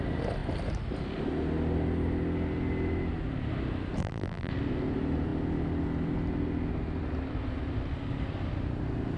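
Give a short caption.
Honda Zoomer-X scooter's single-cylinder four-stroke engine running in city traffic.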